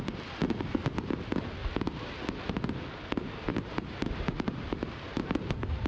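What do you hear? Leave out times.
A fireworks display in full barrage: many shells bursting in quick, overlapping succession, a continuous run of bangs and crackles over a low rumble, with no pause.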